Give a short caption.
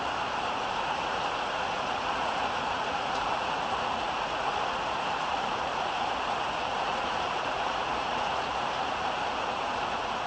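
Heavy rain pouring steadily, an even hiss that holds at one level throughout.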